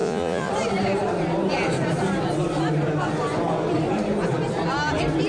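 Voices talking over one another in an indistinct chatter, with no single clear speaker.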